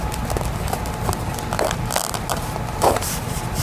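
Pen writing on graph paper: faint scratching of the tip with a few short, sharper ticks, mostly in the second half.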